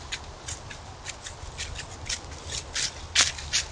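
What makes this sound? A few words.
leaves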